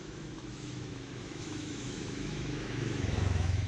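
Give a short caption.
Street traffic.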